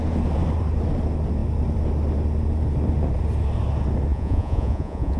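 Suzuki Hayabusa's inline-four engine running steadily under way, with a loud, steady rumble of wind on the microphone.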